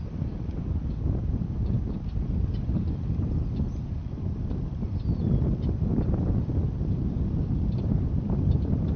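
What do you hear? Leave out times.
Wind buffeting the camcorder microphone: a steady, loud rumble with a few faint ticks over it.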